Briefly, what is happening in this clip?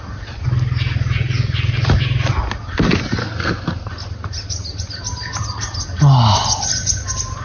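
Outdoor ambience with birds chirping and trilling in quick high runs, and several short knocks scattered through it.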